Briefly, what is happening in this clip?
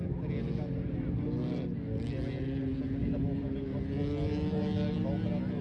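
Race car engine running hard on a loose-surface track, its pitch rising and falling as it revs up and eases off through the corners.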